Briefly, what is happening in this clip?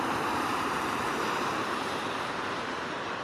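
Boeing 737-800's CFM56-7B jet engines running at low taxi power, a steady rushing noise without a clear whine as the airliner taxis onto the runway.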